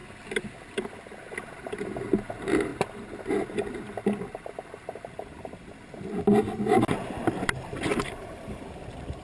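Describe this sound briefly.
Irregular knocks, scrapes and rubbing of a speargun being handled and reloaded underwater, its shaft and rubber bands worked by hand, picked up by the camera mounted on the gun. Water swishes in between.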